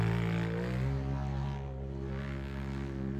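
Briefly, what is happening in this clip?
Side-by-side engines revving hard on a dirt course, their pitch rising and falling again and again.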